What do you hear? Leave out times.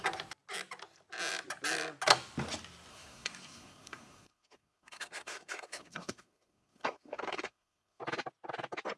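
Workshop handling sounds: wood pieces and hand tools knocked and set down on a plywood workbench.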